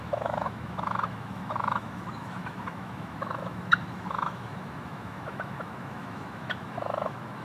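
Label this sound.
wild turkey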